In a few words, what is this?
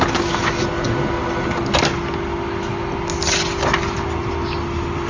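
laser printer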